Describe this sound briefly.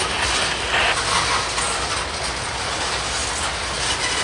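Freight train of CSX covered hopper cars rolling steadily past: continuous rumble and rattle of steel wheels on the rails.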